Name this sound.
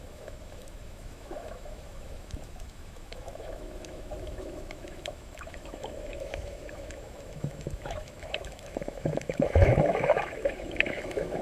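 underwater water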